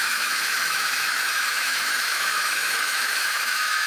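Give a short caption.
A knock.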